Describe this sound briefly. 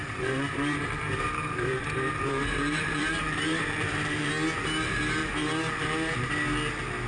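Arctic Cat M7 mountain snowmobile's two-stroke engine running under throttle, its pitch wavering up and down as the rider works the throttle over the snow.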